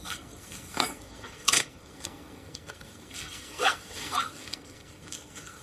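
Masking tape and paper being pulled and peeled out of the manifold ports of a freshly painted cylinder head: faint, scattered rustles and scrapes, with one sharp click about one and a half seconds in.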